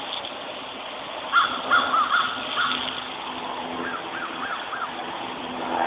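Wild turkeys yelping: two series of about four short, rising-and-falling yelps, a couple of seconds apart.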